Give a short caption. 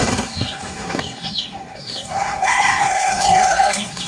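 White pigeons flapping their wings in a small coop as they are disturbed from their nest.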